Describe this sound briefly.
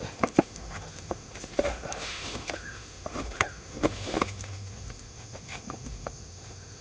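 Steady high-pitched drone of insects, crickets or cicadas.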